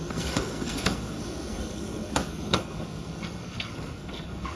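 SEPTA Kawasaki light-rail trolley's wheels knocking over the switches and crossings of a street-track junction. The knocks come irregularly, the two loudest close together about halfway through, over the low rumble of the car.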